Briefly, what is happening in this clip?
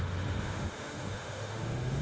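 A 4x4's engine revving as it drives off through deep mud and flowing floodwater.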